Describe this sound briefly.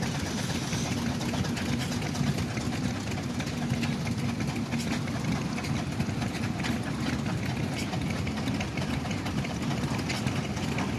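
Several steam traction engines working hard under load as they haul a heavy diesel engine uphill, with a steady, dense, low mechanical pulsing.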